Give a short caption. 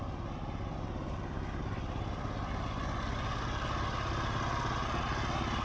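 Single-cylinder diesel engine of a two-wheel walking tractor (power tiller) running steadily under load as it hauls a trailer piled with straw.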